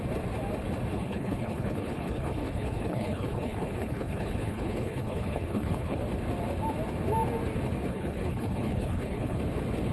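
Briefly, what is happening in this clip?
Case 110 hp steam traction engine running belted to a brake, its exhaust chuffing steadily from the stack along with the clatter of the engine's working parts.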